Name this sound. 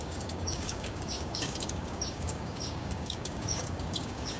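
bird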